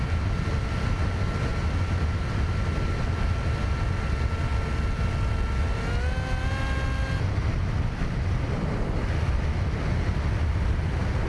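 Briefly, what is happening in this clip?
Easystar RC plane's electric motor and propeller whining at a steady pitch over heavy wind rumble on the microphone.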